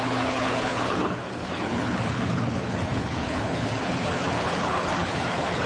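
Ride boat gliding through the attraction's show scene: a steady rushing, watery noise with a low hum that breaks off about half a second in.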